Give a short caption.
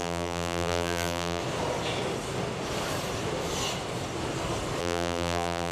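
Freight train wagons, hopper cars among them, rolling past close by: a steady wheel-on-rail rumble with scattered clicks as the wheels cross the rail joints.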